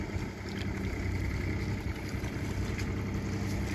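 Low wind rumble on the microphone over faint sloshing of paddy water as a worker wades and pushes rice seedlings into the flooded mud, with a faint tick about three seconds in.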